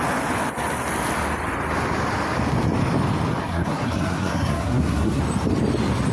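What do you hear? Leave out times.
Street traffic noise as a LiAZ 5292.67 city bus, running on compressed natural gas, pulls into a stop.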